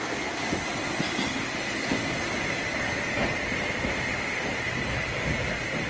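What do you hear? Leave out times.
Narrow-gauge steam locomotive and its carriages running slowly out of a station: a steady noise of wheels on rail and steam hiss, with a few short knocks and clanks.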